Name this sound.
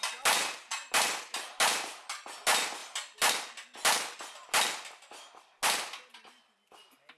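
pistol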